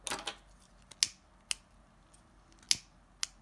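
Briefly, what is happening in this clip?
A lighter being sparked.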